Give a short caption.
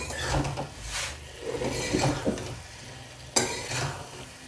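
A metal spatula stirring and scraping a thick potato, cauliflower and pea curry around a metal kadhai in repeated separate strokes, with the food sizzling on the heat between them.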